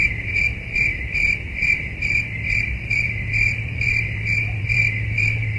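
An insect chirping in a steady, even pulse, about two to three chirps a second, over a faint low steady hum.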